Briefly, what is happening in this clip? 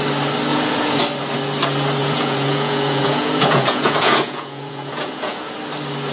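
Komatsu PC200-8MO excavator's diesel engine running steadily while the machine digs and tracks, its note dipping and recovering a few times. Occasional sharp clanks.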